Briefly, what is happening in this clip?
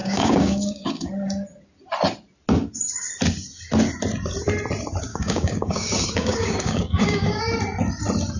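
Irregular clicks and knocks of a screwdriver and stiff wires being worked into the screw terminals of an electrical contactor.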